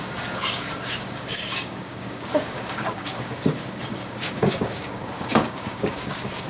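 Australian Terrier puppies squeaking in short, high-pitched squeals, a cluster of them about a half to one and a half seconds in, amid scattered small knocks and scuffling as they clamber over a cat.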